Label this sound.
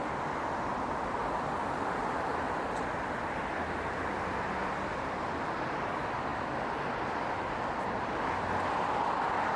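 traffic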